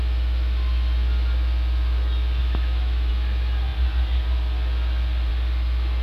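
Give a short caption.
Steady low electrical mains hum in the recording, unchanging throughout.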